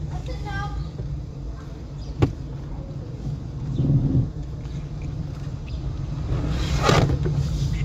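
Car engine and cabin hum, heard from inside a car driving slowly. A sharp click comes about two and a half seconds in, and a short loud hiss about a second before the end.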